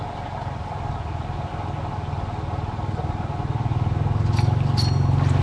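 A small engine running steadily with a low hum, growing louder over the second half. A brief high chirp sounds about four and a half seconds in.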